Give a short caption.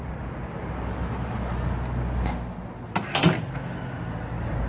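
Metal clicks and a clank as the rear axle shaft of a Kia Bongo III is slid through the rear hub.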